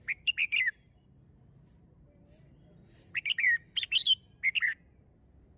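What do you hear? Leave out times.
Red-whiskered bulbul singing.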